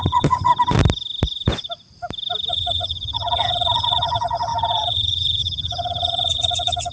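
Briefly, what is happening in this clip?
Night chorus of insects and frogs.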